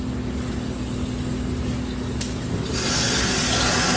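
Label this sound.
water tap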